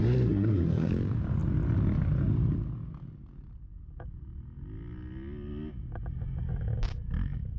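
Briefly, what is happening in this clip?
Dirt bike engines revving hard as riders pass close by, the pitch rising and falling with throttle and gear changes.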